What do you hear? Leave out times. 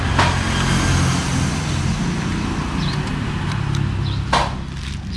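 Steady low rumble of road traffic.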